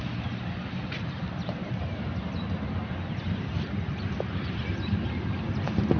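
A low, steady engine drone, with a few faint scattered clicks and knocks.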